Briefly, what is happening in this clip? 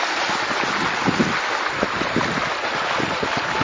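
Water splashing down a small rock cascade into a pebbled stream.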